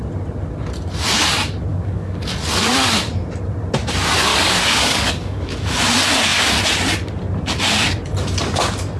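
Broom sweeping across foam floor mats: a series of short brushing swishes, about six, at uneven intervals.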